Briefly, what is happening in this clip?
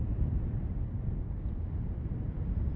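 Wind buffeting the microphone and tyre noise of a BMW i3s electric car driving along a winding road.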